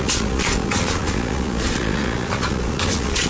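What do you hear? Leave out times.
Tarot deck being shuffled by hand.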